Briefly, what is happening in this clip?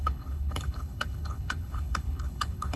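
Socket ratchet clicking in short, irregular runs as a bolt is run in by hand, with scattered small metallic taps, over a low steady hum.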